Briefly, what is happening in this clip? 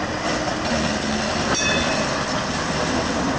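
Electric rail service car running past close on tram track: a steady rumble of wheels and running gear on the rails.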